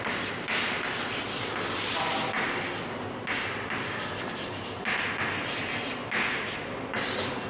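Chalk writing on a chalkboard: scratchy strokes broken by sharp taps each time the chalk strikes the board.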